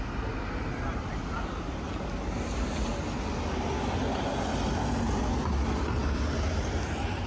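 City street traffic noise: a steady low rumble of passing vehicles with a wash of background noise, and two short knocks about five and a half seconds in.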